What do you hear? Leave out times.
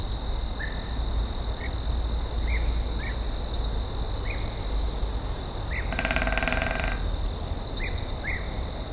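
Forest ambience.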